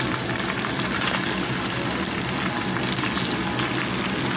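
Hot oil sizzling around a whole fish frying in a pan: a dense, steady hiss spattered with many tiny pops and crackles.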